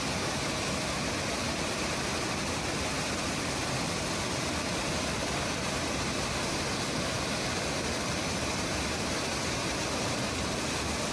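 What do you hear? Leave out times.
Rushing stream water: a steady, even rush with no let-up.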